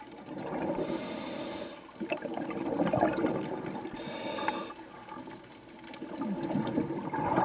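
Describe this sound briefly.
Scuba diver breathing underwater through a regulator.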